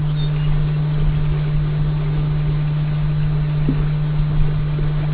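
A steady low hum under a faint, even hiss.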